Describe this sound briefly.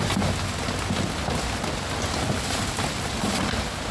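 Steady rain falling, with a few short sharp clicks and rustles on top.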